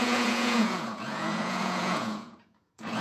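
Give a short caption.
Scattered plastic clicks and knocks as the blender's lid and jar are handled.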